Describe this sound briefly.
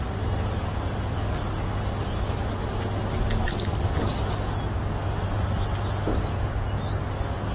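Knife cutting through the hard attachment of a giant cuttlefish wing flap on a wooden cutting board: faint, scattered small clicks and crackles over a steady low hum.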